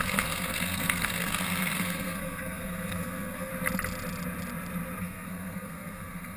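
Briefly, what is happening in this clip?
Supercharged V8 drag-racing altered rolling down the shutdown area after a run with its parachutes out, the engine running low and steady under rushing wind.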